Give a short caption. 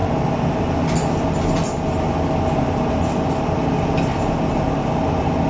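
Steady room hum, with a few light clinks and taps of cutlery against plates scattered through it.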